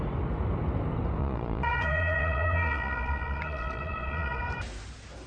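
Open-air town ambience with wind noise. From about one and a half seconds in, a distant siren-like horn sounds a steady chord of several pitches for about three seconds. Near the end it all drops to a quiet indoor hush.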